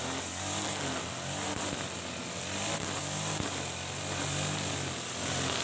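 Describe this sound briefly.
Ogawa GX35 four-stroke brush cutter running under load, its nylon trimmer line cutting grass. The engine speed wavers up and down as the throttle and cutting load change, over a steady high hiss from the spinning line.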